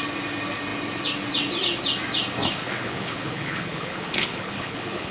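A small bird chirping in the background: quick, short falling chirps, one at the start and then a run of about six in a row between a half and two and a half seconds in. They sound over the faint steady sizzle of vegetables cooking in a lidded pan, with a single short click about three and a half seconds in.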